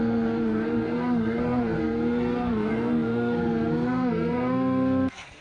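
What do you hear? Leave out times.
Snowmobile engine running at high revs under load in deep snow, its pitch wavering up and down as the throttle and load change.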